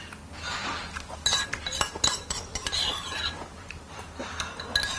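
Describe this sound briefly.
Metal chopsticks scraping and clinking against a small earthenware soup pot as the last of the soup is picked out.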